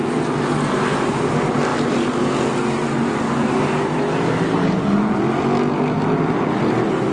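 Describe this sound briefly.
Several BriscA F1 stock cars' V8 engines running together in a race, the engine notes rising and falling as the pack revs up, backs off and sweeps past. The sound is loud and unbroken.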